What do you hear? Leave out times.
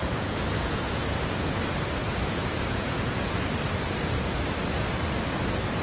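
Victoria Falls, the Zambezi River pouring over the falls: a steady, even rush of falling water.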